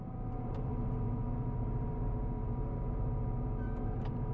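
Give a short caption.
Caterpillar 3208 V8 diesel of a White 4-225 tractor running under load while pulling a disc harrow.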